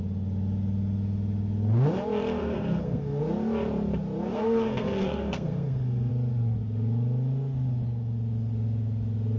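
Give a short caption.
Alfa Romeo TZ3 Stradale's Viper-derived V10 idling and revved hard while parked, in three sets of quick throttle blips, each blip jumping up in pitch and falling straight back to a steady idle between the sets.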